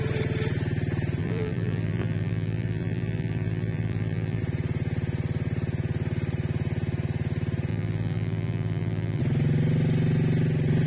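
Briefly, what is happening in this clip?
Motorcycle engine running steadily as it rides along a gravel road, the engine note swelling louder several times as the throttle opens, with a stretch of rougher noise early on.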